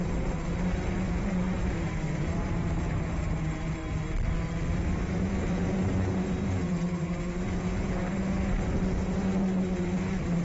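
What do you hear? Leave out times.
Quadcopter's electric motors and propellers running loudly, heard from the camera on the craft: a steady buzzing hum whose pitch wavers slightly a few times as the craft holds its hover.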